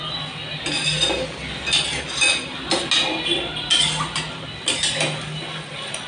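Stirring spinach in masala in a stainless steel pan: the spatula scrapes the pan and knocks against its side in irregular clinks.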